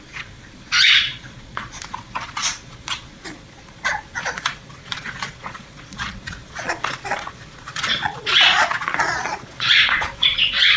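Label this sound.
puppy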